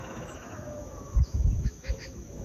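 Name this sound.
birds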